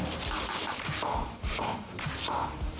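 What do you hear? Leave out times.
Chinese cleaver chopping bell peppers on a wooden cutting board.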